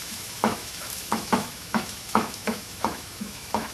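Spatula stirring sautéed sliced onions and green chillies in a non-stick frying pan: a run of soft, short scrapes and knocks, about two a second.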